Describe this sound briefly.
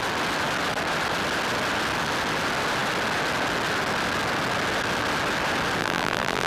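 Steady hiss on the audio feed of the wireless video camera on board a Zagi electric flying wing.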